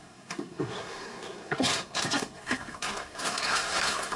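Handling noise from small parts being moved at a workbench: a few light clicks and knocks, the sharpest a little under two seconds in, then a short stretch of rustling.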